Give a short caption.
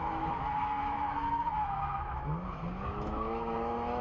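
Drifting car engines revving up and down as the cars slide, heard from inside the following car's cabin.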